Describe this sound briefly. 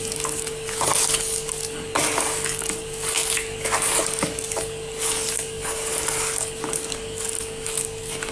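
Hands mixing slivered onions into a thick chickpea-flour batter in a stainless steel bowl: irregular wet squelching and rustling, with occasional sharper clicks, over a faint steady hum.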